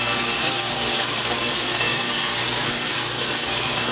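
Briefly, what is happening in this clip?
Table saw running and cutting a board fed on edge along the fence, a light skim pass to smooth out blade gouges left by the previous cut. The steady cutting noise holds throughout.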